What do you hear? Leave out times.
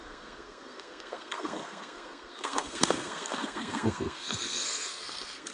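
Shallow river running over stones, a steady rush of water.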